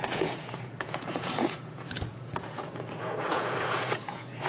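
Hands opening a cardboard trading-card box: a few sharp clicks and crinkles of plastic wrap, then a longer scraping rustle near the end as the lid is worked off.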